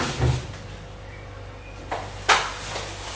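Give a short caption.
Knocks, thumps and rustles of laundry being loaded into a top-loading washing machine: a blanket pushed into the drum and a bag of washing powder handled.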